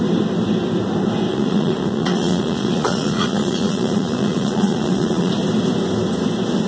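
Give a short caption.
A steady low mechanical hum, with a few faint knocks and clicks from kitchen utensils.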